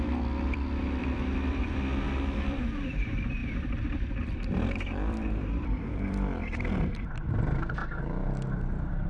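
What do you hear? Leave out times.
Side-by-side UTV engine revving up and down under hard driving, heard from inside the cab.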